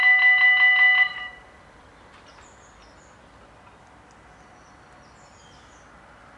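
Dutch level-crossing warning bells ringing in a rapid, even rhythm, then cutting off suddenly about one and a half seconds in as the barriers come fully down.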